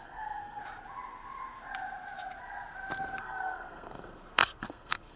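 Puppy whining: a string of high, wavering whimpers that step up and down in pitch, ending about four seconds in. Three sharp clicks come near the end.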